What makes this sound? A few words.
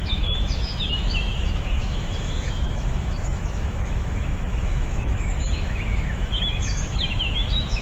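crane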